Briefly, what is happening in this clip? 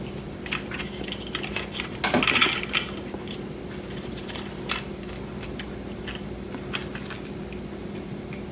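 Small clicks and scrapes of a precision screwdriver and small plastic camera parts being handled while a tiny retaining screw is taken out of a budget action camera's lens assembly.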